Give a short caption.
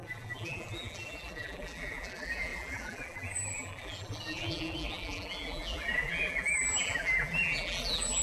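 Several songbirds singing and chirping in overlapping bouts that come and go, over a faint low background rumble.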